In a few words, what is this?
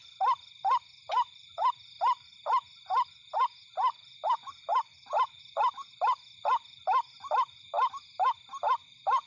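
waterhen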